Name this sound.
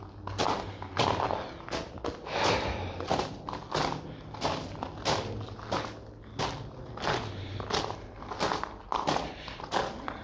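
footsteps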